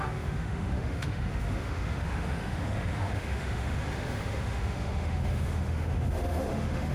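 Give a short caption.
Street traffic: engines of jeepneys, motorcycles and tricycles running close by in a steady low rumble.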